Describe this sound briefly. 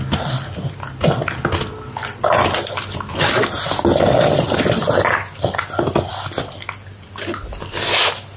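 A pug gnawing on a long, hard chew stick.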